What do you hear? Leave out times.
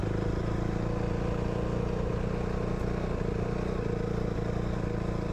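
KTM Duke 390's single-cylinder engine running steadily under way.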